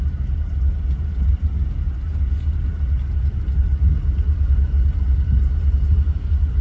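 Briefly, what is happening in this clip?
Diesel locomotive engine running: a steady low rumble with a faint, steady high whine above it.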